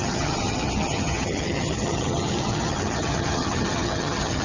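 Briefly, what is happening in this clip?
Waterfall pouring into a rock pool: a steady rush of water.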